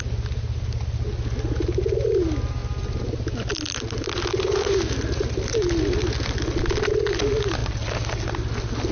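A dove cooing repeatedly: a series of short coos, each rising and then falling in pitch, about one every one to two seconds. Occasional sharp clicks and rustles close by, the loudest about three and a half seconds in.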